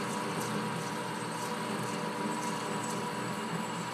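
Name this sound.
metal lathe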